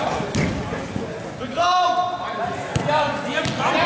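Players shouting to each other during an indoor football game, with a few sharp thuds of the ball being kicked on the turf.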